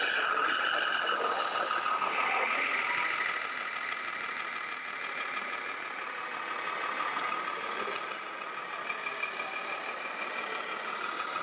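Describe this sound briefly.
Simulated diesel truck engine sound from a radio-controlled scale semi-truck's sound module, running steadily as the truck is driven and manoeuvred.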